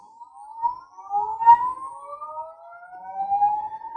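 Anycubic Wash and Cure station starting its wash cycle: the motor spins up the magnet-driven blade in the cleaning fluid, making a whine that rises slowly and steadily in pitch.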